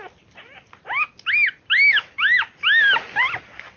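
Newborn miniature pinscher puppy crying: about six high, squeaky calls, each rising then falling in pitch, coming in quick succession from about a second in.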